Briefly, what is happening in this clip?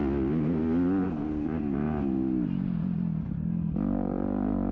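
Yamaha YZ250F motocross bike's four-stroke single-cylinder engine revving hard and dropping back again and again as the rider accelerates, shifts and rolls off through the track's turns, heard from a helmet-mounted camera.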